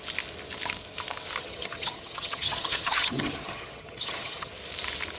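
Soft grey dust chunks being squeezed and crumbled by hand over a bowl of water: irregular gritty crackling and crunching, with crumbs and powder pattering and splashing into the water.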